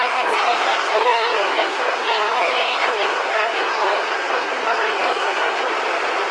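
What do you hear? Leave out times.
Indistinct, distant voices of several people talking over a steady street background hiss, heard through a body-worn camera microphone.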